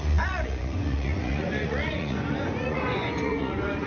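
Radiator Springs Racers ride car running with a steady low rumble, with voices over it.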